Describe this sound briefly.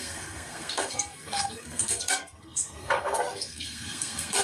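Patties deep-frying in a kadai of oil on a low flame, sizzling steadily. A perforated steel slotted spoon clinks and scrapes against the pan several times as they are turned and lifted.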